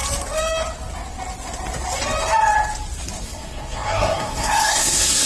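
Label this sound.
chicken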